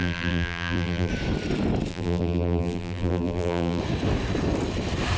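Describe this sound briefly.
Airbus A320-214 jet landing.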